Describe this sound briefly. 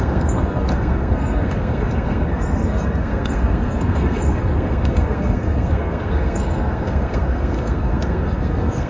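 Steady wind rumbling on the microphone outdoors, with scattered short high bird chirps and calls throughout.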